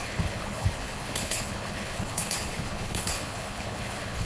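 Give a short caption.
Computer keyboard keystrokes and mouse clicks.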